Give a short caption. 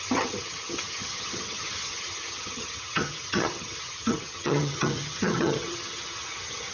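Pork and scallions sizzling as they stir-fry in a frying pan, a steady frying hiss throughout.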